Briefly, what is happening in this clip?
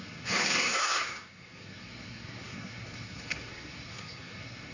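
A run of sharp metal clicks and taps from hand tools working at a car's front wheel hub and steering knuckle.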